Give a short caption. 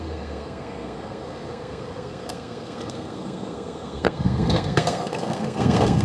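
Workshop handling sounds.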